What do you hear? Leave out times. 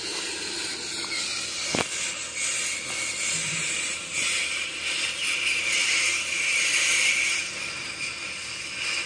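Oxy-fuel cutting torch hissing steadily as it cuts through steel.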